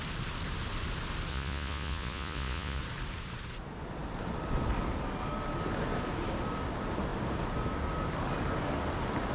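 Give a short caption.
Artificial rock waterfall splashing steadily into a shallow pool.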